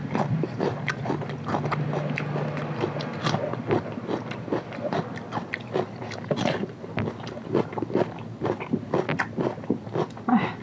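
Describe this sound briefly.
Close-up mouth sounds of two people eating curry and rice by hand: wet chewing, lip smacks and irregular bites.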